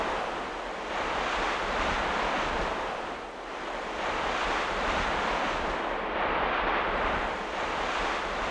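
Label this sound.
waves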